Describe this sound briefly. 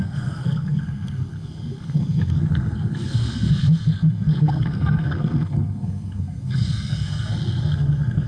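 Scuba diver breathing through an open-circuit regulator underwater: a short hiss of each inhalation.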